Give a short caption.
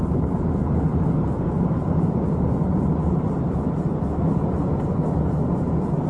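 A car driving along a country road, heard from inside the cabin: steady tyre and road rumble with engine noise.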